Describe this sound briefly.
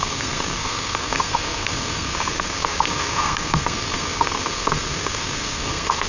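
Tennis balls struck by rackets and bouncing on a clay court during a rally, heard as scattered short pops and ticks over a steady camera hiss.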